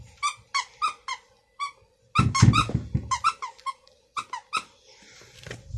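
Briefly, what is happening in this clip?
Short high squeaks in quick runs, typical of a squeaky cat toy being squeezed.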